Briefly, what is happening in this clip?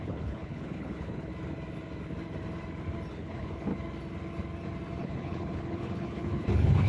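Steady engine and road noise from a moving vehicle in traffic.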